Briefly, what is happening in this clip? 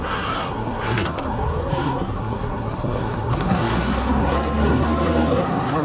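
Iveco Acco garbage truck's diesel engine running as the truck drives.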